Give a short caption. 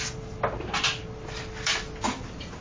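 Folders and chairs being handled as people get up from a table.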